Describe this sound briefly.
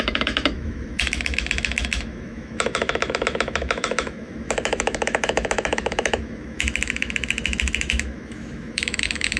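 Typing on an upgraded MonsGeek M1 gasket-mount mechanical keyboard.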